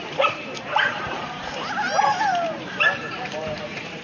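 A dog barking: three short, sharp barks, about half a second, one second and three seconds in, with a longer, drawn-out falling cry a little after two seconds.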